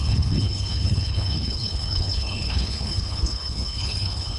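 Outdoor insect chorus: insects trill steadily at a high, even pitch, with a few short chirps and a low rumble underneath.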